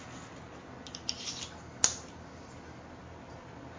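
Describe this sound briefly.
Small clicks and ticks of a screwdriver being handled as a smaller Torx bit is fitted.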